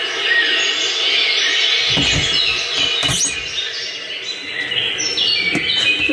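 Birdsong chirping, most likely a recording played by a display window's sound demo, with a few knocks from the window unit being handled about halfway through.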